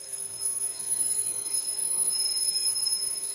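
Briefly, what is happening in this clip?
Buzzer of a homemade water-tank level alarm sounding one steady, high-pitched continuous tone.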